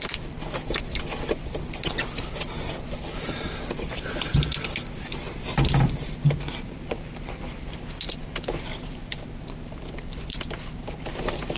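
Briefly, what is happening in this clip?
Braided water hoses being threaded by hand onto the plastic hot and cold fittings of an RV outdoor shower box: scattered light clicks, taps and rubbing of hose and plastic at irregular moments, over a faint steady hum.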